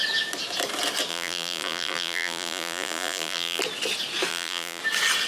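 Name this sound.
hand tool scratching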